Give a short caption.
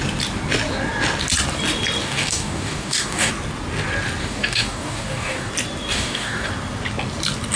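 Close-up eating sounds: a man chewing mouthfuls of tandoor roti with mutton curry, with sharp wet mouth clicks and smacks at irregular intervals.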